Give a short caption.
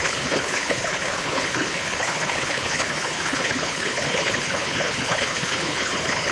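Shallow rocky stream: water spilling in a small cascade between boulders and splashing into a pool, a steady mix of rushing and trickling.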